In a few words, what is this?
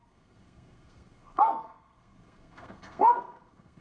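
dog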